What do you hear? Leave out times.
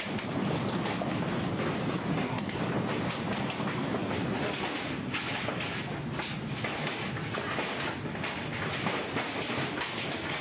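Dense, steady clatter of volcanic stones and gravel raining down on roofs and the ground during the eruption, over a continuous low rumble.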